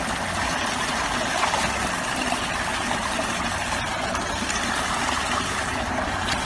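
Steady sound of running water, a small stream trickling and flowing.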